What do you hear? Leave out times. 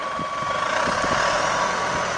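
John Deere farm tractor's diesel engine working under load while pulling a ripper through the soil. Its loudness swells and drops several times, and a high whine rises and falls along with it.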